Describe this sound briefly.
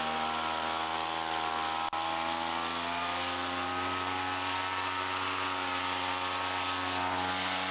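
Small two-stroke Kawasaki KT12 engine of a Flymo hover mower running.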